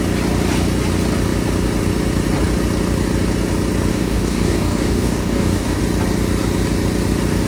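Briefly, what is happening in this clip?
Link-Belt excavator's diesel engine running steadily during demolition.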